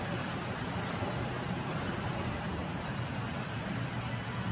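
Large sawmill band saw running steadily with other mill machinery, a wooden board being fed through and sawn lengthwise. A loud, even mechanical noise with a low hum beneath it.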